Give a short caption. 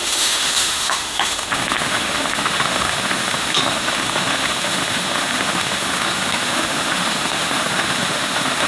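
Spicy soft-tofu stew (sundubu-jjigae) with added stock heating up and coming to a boil.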